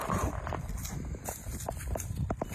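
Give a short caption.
Footsteps on dry ground, with irregular sharp crackles and snaps of dry vegetation underfoot, over a low rumble on the phone's microphone.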